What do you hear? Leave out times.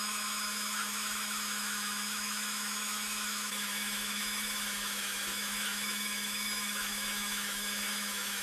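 Dremel rotary tool running at a steady speed with a brass-brush-type bit, scrubbing polish over a diecast metal car base.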